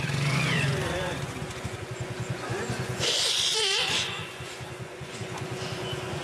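A man weeping into a public-address microphone: low, pulsing, choked sobs, with a short wavering cry about three seconds in.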